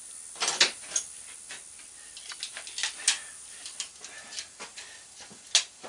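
Irregular sharp clicks and clinks of steel pliers against small metal and circuit-board parts from a CRT monitor, the loudest about half a second in and near the end.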